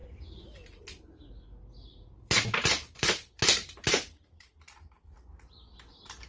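Umarex T4E HDX 68 CO2 pistol fired about five times in quick succession, about two seconds in, each shot a sharp crack. A few light clicks follow near the end.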